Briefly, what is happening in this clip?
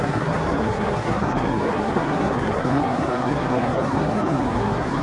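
Steady rush of a fast-flowing mountain creek over rocks.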